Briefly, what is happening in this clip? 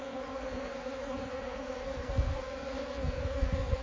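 Many alfalfa leafcutter bees buzzing around their nesting boards, a steady drone with no break. Wind buffets the microphone a few times with low thumps.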